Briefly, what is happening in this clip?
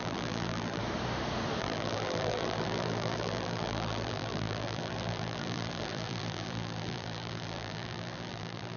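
Diesel railcar pulling away.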